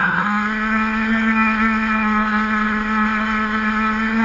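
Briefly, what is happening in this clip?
125 cc two-stroke racing kart engine running flat out and heard from onboard. The revs climb steadily along the straights and drop sharply into the corners.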